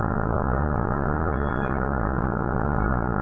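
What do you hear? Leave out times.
Heli forklift's engine idling steadily with a low, even hum.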